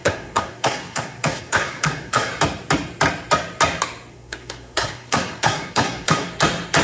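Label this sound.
hammer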